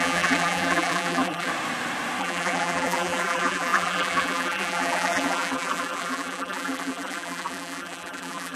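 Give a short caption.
Road traffic.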